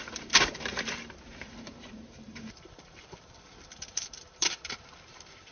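Dry twigs and brushwood snapping and rustling as they are pushed into a small fire, with a loud crack about half a second in. A few more sharp cracks come close together near the end.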